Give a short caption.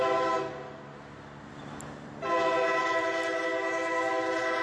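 Diesel locomotive's air horn sounding a short blast.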